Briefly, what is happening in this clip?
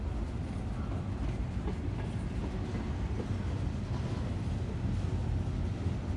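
Freight train tank cars and covered hopper cars rolling past close by, their steel wheels rumbling steadily on the rails.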